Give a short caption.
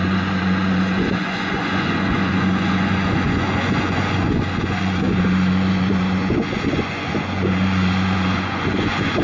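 Kubota DC-70 Plus rice combine harvester working in the crop. Its diesel engine hums steadily under load over a broad mechanical rush from the cutting and threshing gear, with occasional sharp knocks.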